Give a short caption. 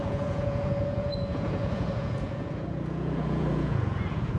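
Motor scooter on the move.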